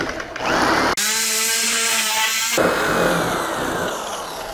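Electric sheet-metal nibbler cutting steel sheet. The motor spins up with a rising whine about half a second in, runs with a steady buzz for about a second and a half as it punches through the metal, then winds down with a long falling whine.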